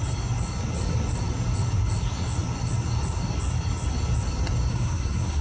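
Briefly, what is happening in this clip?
Evening chorus of crickets and other insects chirping and trilling steadily, over a low, even rumble.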